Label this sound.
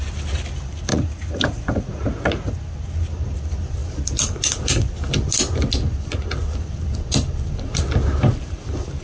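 hand tool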